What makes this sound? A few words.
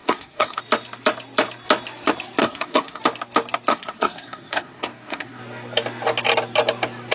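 metal clicking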